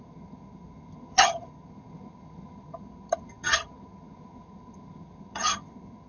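A spoon tapping lightly against a kadai and plate while paneer stuffing is spooned onto a kulcha: four or five short clicks a second or two apart, with a faint steady hum underneath.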